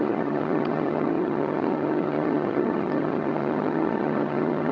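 Boeing 787-9 airliner cabin noise in cruise flight: a deep, even rush with a faint steady hum.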